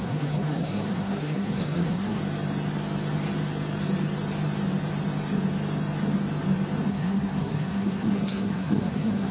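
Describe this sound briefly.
Laser cutting and engraving machine running as it cuts.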